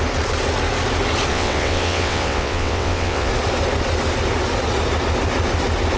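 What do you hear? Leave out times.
An engine running steadily, a low drone that holds level without a break.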